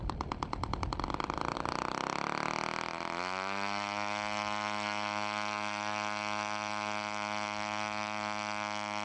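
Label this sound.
drone engine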